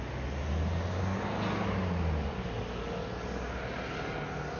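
Street traffic: a motor vehicle's engine passes close by, loudest from about one to two and a half seconds in, over a steady background hum of city traffic.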